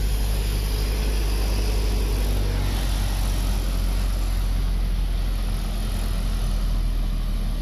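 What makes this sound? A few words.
bus engine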